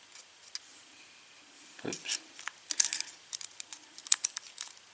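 Light metal clicks and ticks of steel tweezers working in a lock cylinder's pin chamber, pulling out a pin stack. The clicks come in a quick irregular cluster starting about two seconds in, with one duller knock among the first of them.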